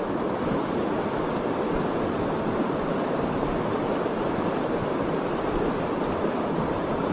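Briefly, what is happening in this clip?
Fast mountain river current rushing steadily, an even, unbroken sound of flowing water.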